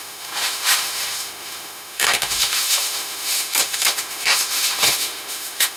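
Plastic bags and paper sticker labels being handled at a table: light crinkling and rustling, then a run of sharp clicks and taps, the loudest about four seconds in.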